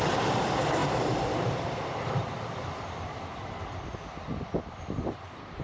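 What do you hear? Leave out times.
Hokuso Railway 7300-series electric train pulling away: its traction motors whine, rising in pitch as it accelerates, over the rumble and clatter of wheels on the rails.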